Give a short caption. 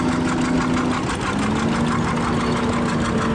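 Old tractor engine idling with an even beat and a steady hum.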